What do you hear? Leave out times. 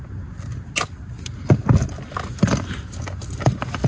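Scattered sharp clicks and snaps from hands handling a plastic electrical connector and its wires while working wire cutters on the harness.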